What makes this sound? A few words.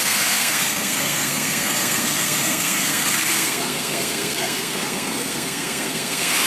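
fire scene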